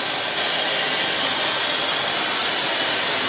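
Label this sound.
vacuum lifter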